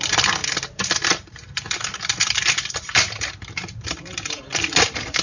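AFL TeamCoach trading cards being handled and flicked through from a freshly opened pack: a quick, uneven run of light clicks, flicks and rustles of card stock, with a sharper snap about three seconds in.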